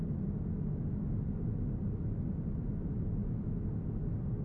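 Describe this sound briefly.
Steady cabin noise of a Boeing 787-9 airliner: a constant low rumble of the engines and rushing air heard from a window seat.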